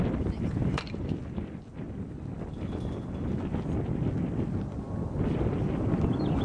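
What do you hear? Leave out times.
Baseball bat striking a ball.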